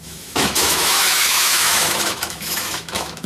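A knock about half a second in, then a plastic bag rustling loudly for about two seconds as a bag of shoes is handled and set on the floor, followed by a few small handling sounds.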